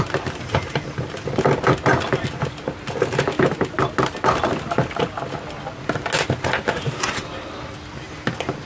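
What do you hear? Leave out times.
Swiss Army knife blade whittling a wooden cocktail stick to a fine point: faint, irregular scraping and clicking strokes in small clusters.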